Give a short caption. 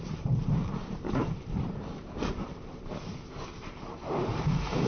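Car wash sponge squeezed and kneaded by gloved hands in a basin of thick detergent foam.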